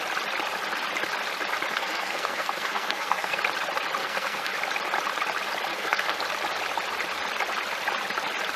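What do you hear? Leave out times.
Small spring creek trickling and splashing over rocks in a steady flow.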